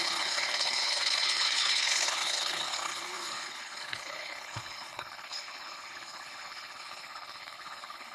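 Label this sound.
dirt bike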